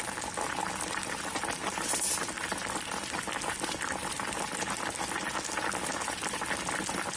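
Brown sugar and water syrup boiling hard around sliced plantains in a pot: steady bubbling with many small pops.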